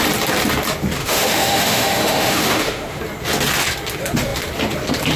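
Kitchen work at the stove and sink: stretches of hissing noise, broken by several sharp clicks and knocks.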